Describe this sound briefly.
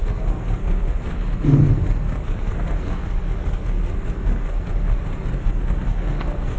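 Steady low rumble of room background noise.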